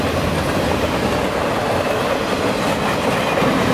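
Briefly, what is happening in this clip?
A train rolling past on the rails, its wheels and cars making a steady, even noise.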